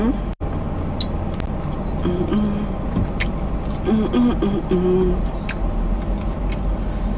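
Steady low rumble inside a car cabin, with a few short hummed notes from a woman's voice. The sound cuts out for an instant about half a second in.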